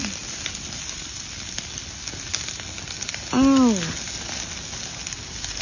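Meat sizzling on a wire grill over an open fire, with crackles and pops from the flames. About three seconds in, a short voice sound rises and falls in pitch over it.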